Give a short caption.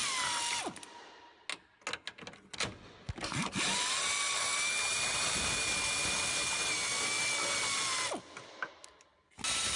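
Pneumatic 3/8-inch air ratchet with an extension running in three long bursts, unscrewing bolts: a loud air hiss with a whine that rises and falls in pitch, and small clicks between the bursts.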